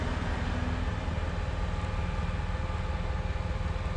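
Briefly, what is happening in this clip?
Heavy diesel snow-removal machinery running steadily under load.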